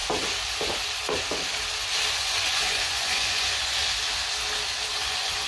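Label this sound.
frying pan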